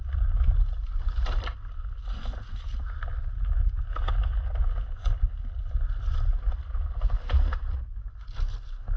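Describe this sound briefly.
One-wheeled electric board ridden over a bumpy dirt trail: a constant low rumble with a steady whine above it, and scattered sharp knocks as the tyre goes over bumps and roots.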